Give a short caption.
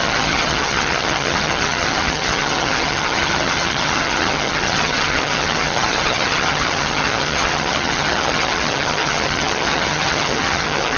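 Steady rain falling, an even hiss without breaks or single standout drops.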